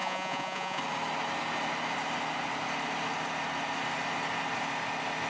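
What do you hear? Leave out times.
International DT466 7.6-litre inline-six turbo diesel idling steadily, with a steady high whine running over it.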